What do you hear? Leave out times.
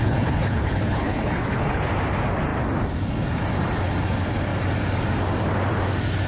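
BMW GS motorcycle under way: a steady engine drone under a constant rush of noise.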